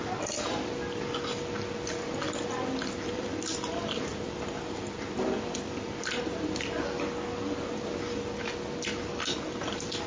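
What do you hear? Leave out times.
Close-miked eating with the hands: chewing a mouthful of rice and fish.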